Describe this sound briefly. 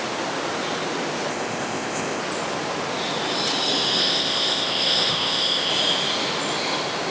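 A steady rushing hiss of the kind made by falling water or misting in a humid greenhouse.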